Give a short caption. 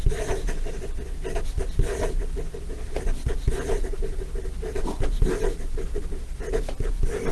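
Leonardo Furore Salt fountain pen's 1.1 mm stub nib scratching across lined notebook paper in quick, irregular strokes as a word is written over and over. The nib was dressed on micro-mesh to give it a little feedback.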